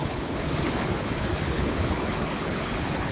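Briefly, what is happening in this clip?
Rough ocean surf breaking on the beach in a steady wash, with wind rumbling on the microphone.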